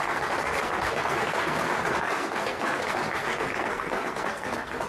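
Audience of several dozen people applauding, a steady clapping that thins out near the end.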